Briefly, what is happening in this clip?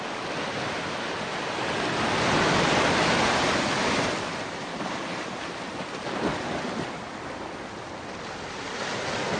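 Small sea waves breaking and washing over rocks along the shore.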